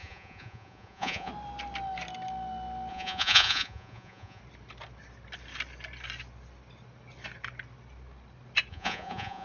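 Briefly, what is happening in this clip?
Plastic Lego Duplo bricks clicking and clacking as they are handled and scooped into a toy dump truck, in scattered sharp knocks.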